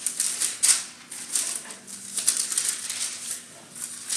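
Thin Bible pages being leafed through: a quick, irregular run of soft paper rustles and flicks.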